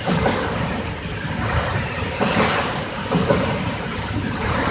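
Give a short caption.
Freight train of autorack cars rolling slowly past, with steel wheels rumbling on the rails and irregular clanks and rattles from the cars.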